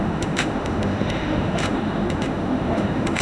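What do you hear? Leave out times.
GAN Monster Go magnetic 3x3 speed cube being turned one-handed: a few sharp plastic clicks as its layers snap into place.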